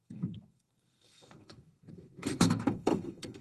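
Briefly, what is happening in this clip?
Knocks and thumps of a landed fish and a landing net being handled in a boat.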